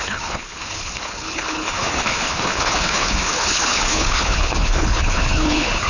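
Wind rushing over an action camera's microphone, with mountain bike tyre noise on a dirt trail. It grows steadily louder and rumblier as the bike picks up speed.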